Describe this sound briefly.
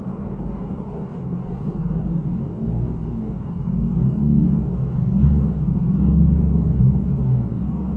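Low rumble of motor vehicles passing, with engine hum that bends slightly in pitch.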